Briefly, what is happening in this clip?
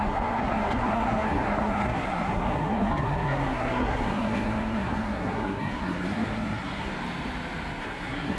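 BMW M3 twin-turbo straight-six under hard acceleration, its note rising.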